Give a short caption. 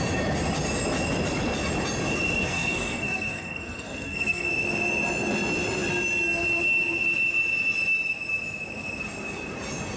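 Freight train of covered hopper cars rolling past close by: a steady rumble of steel wheels on the rails, with high-pitched wheel squeal.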